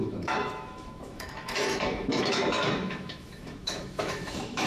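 Irregular metallic clanks and knocks, about five sharp strikes a second or so apart, from steel hitch and frame parts being fitted onto a tractor.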